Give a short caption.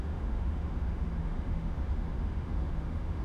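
Steady low rumble and hiss on the flight deck of an Airbus A340-300 taxiing slowly onto its stand, its engines at idle. A few faint clicks sound through it.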